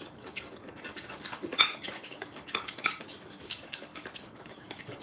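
Chopsticks tapping and clicking against ceramic plates and bowls at the table: light, irregular clicks, with one louder clack about one and a half seconds in.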